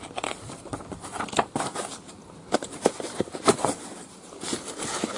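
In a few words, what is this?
paper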